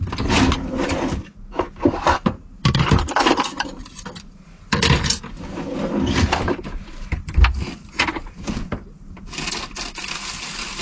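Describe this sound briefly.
Rustling and knocking of things being handled.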